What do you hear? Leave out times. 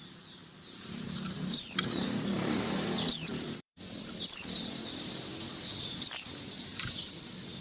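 Female pleci (white-eye) calling.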